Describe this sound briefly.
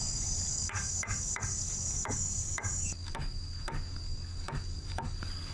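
Steady high-pitched drone of insects.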